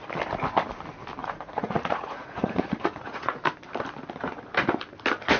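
Hands handling and opening a puzzle cube's packaging: irregular clicks, taps and rustles, with a louder cluster of clicks near the end.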